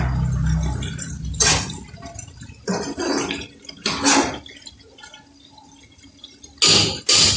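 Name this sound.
simmering curry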